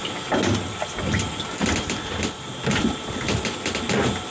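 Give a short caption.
Irregular light knocks and clicks, about a dozen spread unevenly, over faint steady background noise.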